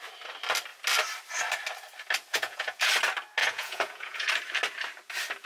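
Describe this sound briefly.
Plastic housing of a Philips N2234 cassette recorder being handled, turned over and opened, giving a steady run of sharp clicks, knocks and rattles.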